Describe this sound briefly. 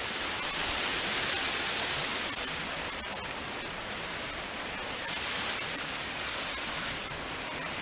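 Rushing water of a small waterfall on a stream, a steady hiss that swells and eases a little.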